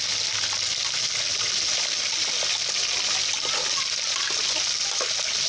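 Vegetable stew sizzling with a steady hiss in a metal pot while it is stirred with a spoon, with light clicks of the spoon against the pot.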